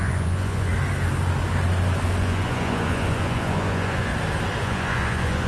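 Steady outdoor background noise: a constant low motor hum, as of distant traffic, under an even hiss.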